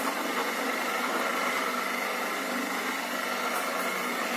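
Porridge mixer's 1/4 HP single-phase electric motor and worm gearbox running steadily, turning a stainless steel paddle through thick rice-flour porridge: an even hum with a higher whine.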